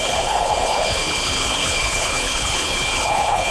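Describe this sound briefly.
Leaf blower on its maximum setting.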